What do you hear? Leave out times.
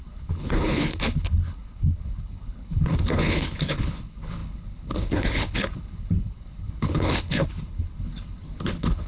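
Kitchen knife cutting small yellow potatoes in half on a cutting mat.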